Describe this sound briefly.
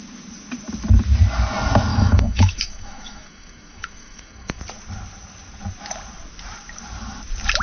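Insects droning at one steady high pitch throughout.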